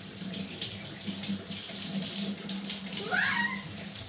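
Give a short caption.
Kitchen tap running into a stainless steel sink as dishes are rinsed under the stream.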